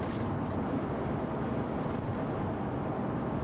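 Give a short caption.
Steady engine and road noise inside a moving car.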